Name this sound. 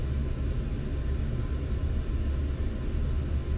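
train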